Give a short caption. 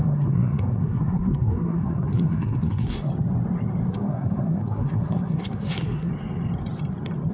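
Steady low rumble of a car's engine and road noise heard inside the cabin on the move. Scattered light clicks and rustles from plastic DVD cases and a bag being handled sound over it.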